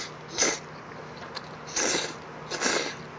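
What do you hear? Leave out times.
Instant ramyeon noodles being slurped from a pot in a run of short, quick sucks, about five in a row.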